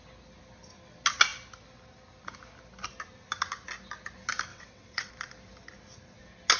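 Hard plastic toy clicking and tapping as it is handled and its parts pushed together: irregular sharp clicks, the loudest a second in and again about six and a half seconds in.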